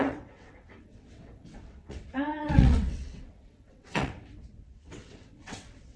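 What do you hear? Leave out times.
Off-camera handling noises while things are fetched.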